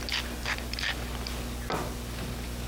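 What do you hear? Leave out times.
Pepper mill grinding over the casserole.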